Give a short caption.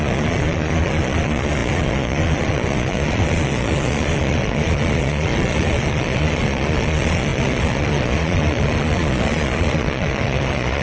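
Floodwater rushing: a muddy river surging in big standing waves below a dam's open spillway gates, which are releasing surplus water. A loud, steady rush of water with no let-up.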